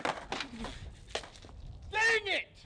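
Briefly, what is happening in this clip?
A man's falling 'mm' of satisfaction after a sip.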